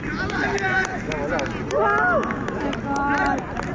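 Men's voices calling and talking across an open cricket field in short bursts, with irregular sharp clicks throughout.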